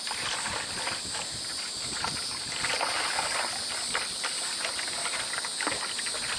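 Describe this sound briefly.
Paddle strokes and water sloshing around a stand-up paddleboard gliding on calm water, under a steady, high-pitched insect chorus from the marsh at dusk.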